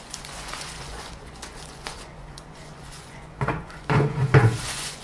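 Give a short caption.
Unpacking a 3D printer.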